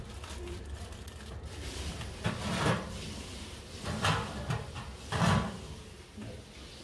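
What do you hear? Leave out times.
Wire oven racks clattering and scraping as a foil-wrapped dish is slid into an oven, with a run of irregular metal knocks.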